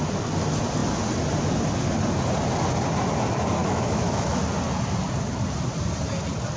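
A steady rushing noise with a low hum beneath it. It swells in the middle and eases off toward the end.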